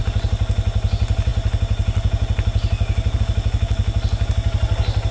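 Single-cylinder four-stroke engine of a Honda CRF150L trail motorcycle idling, a steady even chug of about ten beats a second.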